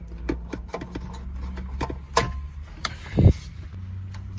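Hard plastic clicks, taps and knocks of a car stereo and its wiring plugs being handled and unplugged behind the dashboard, with a dull thump a few seconds in and a sharp click near the end.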